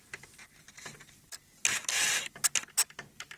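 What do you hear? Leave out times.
Handling noise: scattered clicks, small knocks and rustling as the camera is moved in close over a table.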